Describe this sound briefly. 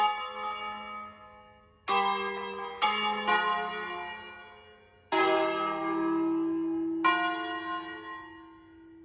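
Five church bells tuned in E-flat (Crespi bells of 1853) playing a short solemn peal.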